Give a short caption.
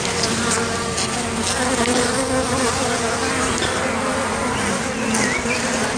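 Honeybees humming around an opened hive, a faint steady drone, with a few light clicks.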